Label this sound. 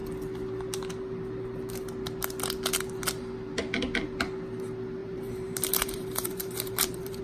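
foil wrapper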